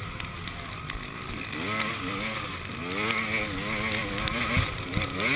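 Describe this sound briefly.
KTM 300 XC two-stroke dirt bike engine being ridden hard: its pitch rises and falls again and again with the throttle.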